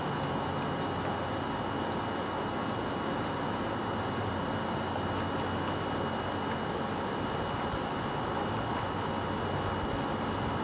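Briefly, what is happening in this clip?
Insects chirping: short high chirps repeating in small groups, over a steady hiss and a thin steady high tone.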